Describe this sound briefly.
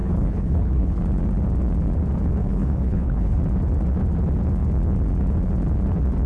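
Gorenoise, a harsh noise style: a dense, distorted wall of noise, steady and very loud, heaviest in the bass with a constant low drone underneath.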